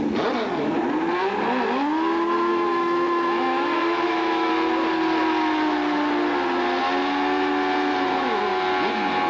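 Drag motorcycle engine revved hard and held at high revs for several seconds during a burnout, with a short dip partway and a drop near the end. A second bike's engine revs alongside.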